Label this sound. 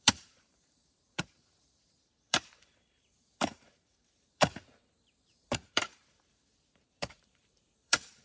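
hoe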